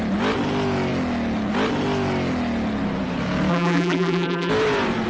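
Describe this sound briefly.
An engine revving hard in repeated blips.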